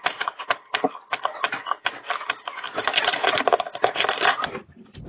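A run of small, irregular clicks and ticks from hand soldering a surface-mount resistor joint on a small circuit board: the soldering iron tip, the solder wire and the board being handled, with a quick cluster of ticks in the second half.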